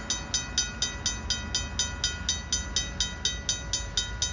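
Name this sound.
train horn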